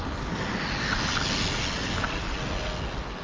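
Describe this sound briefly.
Bicycle riding noise: tyres rolling on asphalt and wind on the microphone make a steady rumble.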